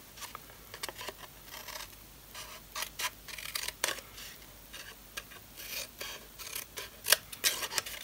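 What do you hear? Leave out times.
Small pointed craft scissors snipping notches into cardstock: faint, irregular short snips and clicks of the blades closing.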